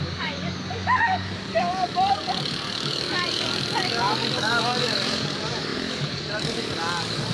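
Scattered voices over street traffic, with a car driving past about three and a half seconds in.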